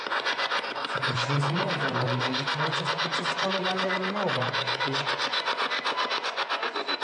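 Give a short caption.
Spirit box (S-Box) radio sweeping rapidly through stations: a loud, continuous hiss of static chopped into a fast stutter.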